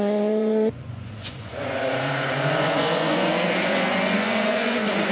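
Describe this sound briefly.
Peugeot 208 rally car's engine revving hard, its pitch climbing and dropping again and again through gear changes on a rally stage, heard in several short cut-together roadside passes.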